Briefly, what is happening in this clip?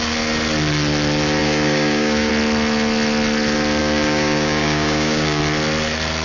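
Radio-control model airplane's engine and propeller running steadily at high power in flight.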